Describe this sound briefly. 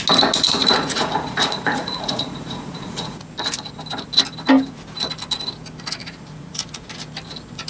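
Small metallic clinks and taps of a metal spindle cover plate and its screws being handled and fitted by hand.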